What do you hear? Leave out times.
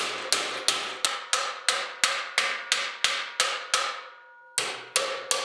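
Ball-peen hammer striking the edge of steel checker plate clamped over angle iron, folding the edge down.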